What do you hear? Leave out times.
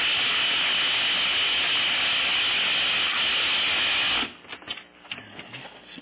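SKIL drill driving in the cylinder head bolts of a 70 cc scooter engine, running in three bursts.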